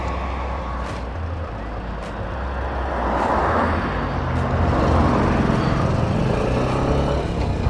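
Single-cylinder Bajaj motorcycle engine running under way, with wind rushing over the microphone. Wind and engine grow louder about three seconds in as the bike picks up speed.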